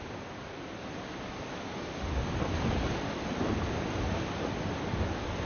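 Whitewater rapids rushing and churning around an inflatable raft, a steady noise that swells louder with more low rumble about two seconds in as the raft moves into the rapid.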